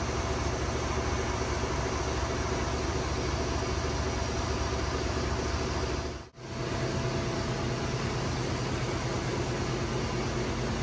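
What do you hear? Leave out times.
Foden crane truck's diesel engine running steadily while its crane lifts a tank engine.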